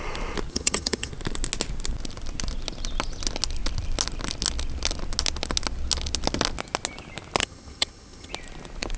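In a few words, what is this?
campfire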